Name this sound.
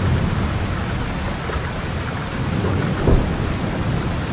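thunderstorm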